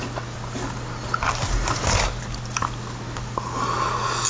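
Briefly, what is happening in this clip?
Scattered soft rustles, crinkles and handling noises from a plastic bag of marshmallows being handled and marshmallows being set down, over a steady low hum.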